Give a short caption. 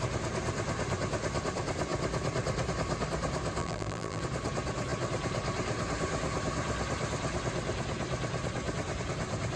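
Kaman K-MAX intermeshing-rotor helicopter flying slowly with an air-conditioning unit slung on a long line: a steady, rapid rotor chop under a steady turbine whine.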